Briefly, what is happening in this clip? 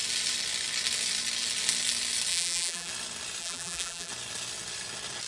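Electric arc welding with a Lincoln 225 stick welder on steel tube.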